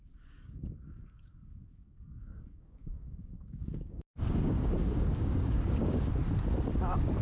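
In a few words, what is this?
wind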